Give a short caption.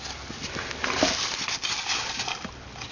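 Metal parts of a 4L80E automatic transmission's gear train clicking and scraping as the splined shaft is worked by hand out of the aluminium case.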